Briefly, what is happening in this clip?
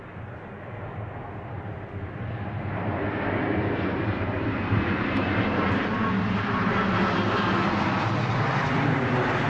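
Boeing 787 Dreamliner airliner's jet engines on final approach with gear down, passing low.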